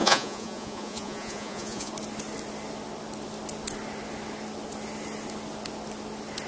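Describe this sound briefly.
Small steel construction-kit parts and a screwdriver clinking and clicking as a screw is driven into a metal bracket: irregular light metallic clicks.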